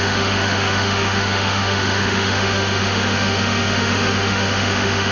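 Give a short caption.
TOMA water-cannon truck's engine and water pump running in a steady low drone while its roof cannon sprays a jet of water, with an even hiss of spray over it.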